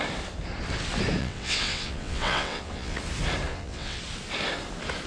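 Skis turning through deep powder snow, a run of soft swishes roughly one or two a second, over low wind rumble on the microphone.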